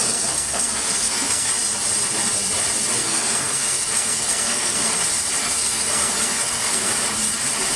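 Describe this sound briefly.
Oxy-fuel torch flame hissing steadily while it heats a small steel part for case hardening.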